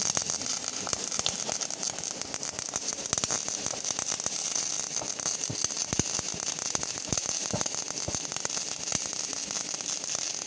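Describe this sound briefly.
CO2-shielded MIG welding arc laying a continuous straight bead on steel plate: a steady, dense crackle with a hiss underneath.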